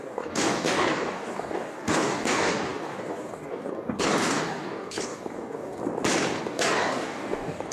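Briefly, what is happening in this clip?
A 61-shot firework battery (25–30 mm cake) firing in sequence.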